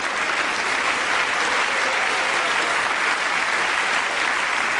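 Audience applauding steadily after a punchline.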